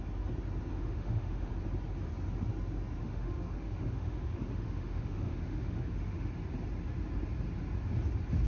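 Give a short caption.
Steady low rumble of a car driving, its road and engine noise heard from inside the cabin on a slushy, snow-covered road.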